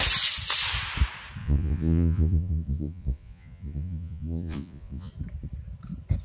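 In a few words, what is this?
rifle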